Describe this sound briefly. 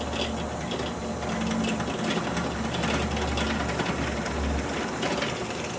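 Benchtop drill press running, its twist bit cutting an oversized hole through a wooden tiller. The motor hums steadily under the cutting noise.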